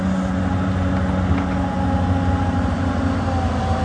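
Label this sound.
excavator engine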